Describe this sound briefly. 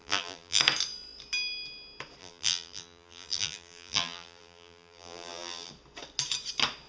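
A fingerboard ridden on a metal ski-slope rail: repeated sharp clacks as the board's trucks land on the rail and the table, some with a short metallic ring.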